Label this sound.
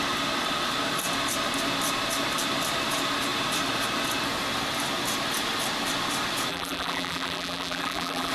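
machine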